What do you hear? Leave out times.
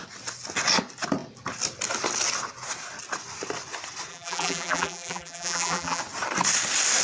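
Plastic packaging crinkling and tearing as it is handled and pulled open.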